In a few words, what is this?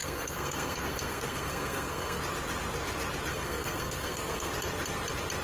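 hammer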